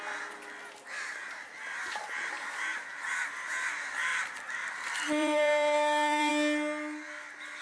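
Crows cawing repeatedly, about two calls a second. About five seconds in, a train horn gives one long steady blast lasting about two seconds, the loudest sound.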